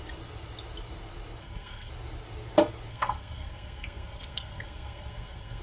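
Fingers handling soaked wood ear (black fungus) in a bowl of water, with small drips, splashes and squishes. There is one sharp knock against the bowl about two and a half seconds in, over a low steady hum.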